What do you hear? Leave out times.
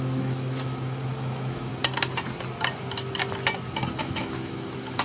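Snails and chili frying in a pan, sizzling, while a metal spatula and spoon stir them, scraping and clinking against the pan and the shells in quick irregular clicks.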